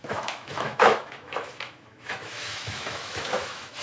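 Plastic uncoupling membrane (Schluter DITRA) scuffing and crinkling under hands and knees as it is handled on the floor: a few short scuffs, the loudest about a second in, then a longer steady scrape from about halfway through.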